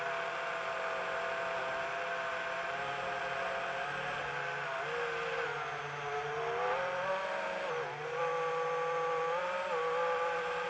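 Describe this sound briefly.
Small multirotor drone's electric motors and propellers whining.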